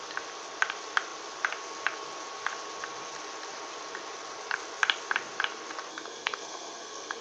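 Curly endive and coconut milk cooking in a hot stainless pan: small irregular pops and crackles, with a cluster about four and a half seconds in, over a faint steady hiss and a thin steady whine.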